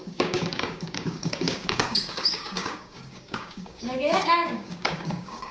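Young pet monkeys calling, with a run of light taps and scuffles in the first half and a rising cry about four seconds in.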